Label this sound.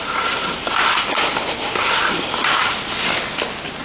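bicycle pump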